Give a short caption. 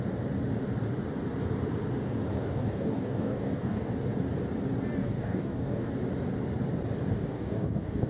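Steady wind buffeting the microphone over the wash of the sea along a moving ship's hull, with a low steady drone underneath.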